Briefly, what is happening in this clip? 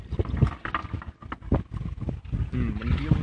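Wind and water noise aboard a small wooden fishing boat on choppy sea: an uneven, gusty low rumble with no steady engine note.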